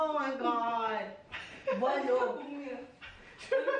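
Several young women laughing and exclaiming in high voices, in fits with short breaks.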